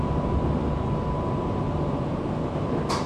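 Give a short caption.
Tram running along the rails with a steady low rumble and a few clicks from the track.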